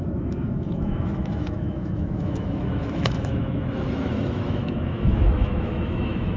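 Steady low rumble, with a sharp click about three seconds in and a louder low thump a little after five seconds.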